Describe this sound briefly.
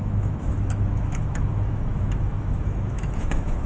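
Irregular sharp taps and ticks of a crow's beak pecking at food on a feeder table, coming in small clusters over a faint steady low hum.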